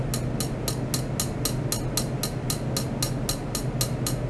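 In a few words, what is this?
ultrasonic probe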